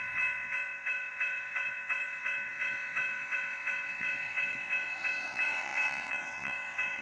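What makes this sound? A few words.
crossing bell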